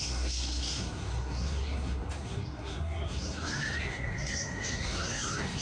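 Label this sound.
lovebird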